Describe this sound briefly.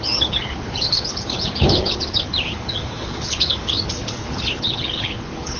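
European robin singing.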